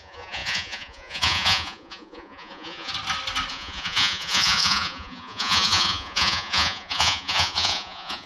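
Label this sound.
marble run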